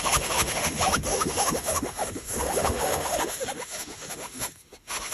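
Rapid scratching and rustling on the fabric wall of a pop-up cat tent. It is dense for the first half, then thins out into sparser strokes with short gaps.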